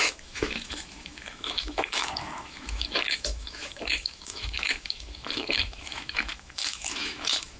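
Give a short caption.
Close-miked biting and chewing of a glazed cronut: the flaky fried pastry crunches and crackles in a quick, irregular run of small sharp crunches.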